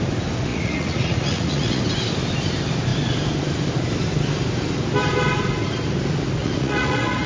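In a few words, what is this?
vehicle horn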